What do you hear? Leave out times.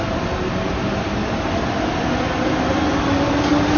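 Inside a passenger car of an MTR Metro-Cammell electric train as it accelerates: several whining tones from the traction motors climb steadily in pitch.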